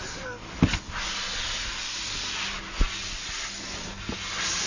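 Clothing scraping and rustling against rock close to the microphone as someone crawls through a tight cave passage, with three dull knocks.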